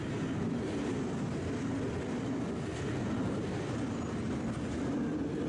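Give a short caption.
Intermodal freight train of loaded container flat wagons passing close at speed, wheels clicking steadily over the rail joints.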